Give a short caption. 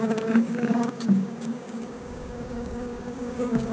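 Honeybees buzzing in flight around opened hives, a steady hum that swells louder now and then as bees fly close by. A few short knocks of wooden hive boxes being handled come through the buzz.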